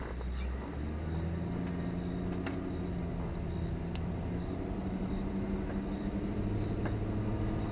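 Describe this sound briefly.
Car engine and road noise heard from inside the cabin while driving, a steady low hum.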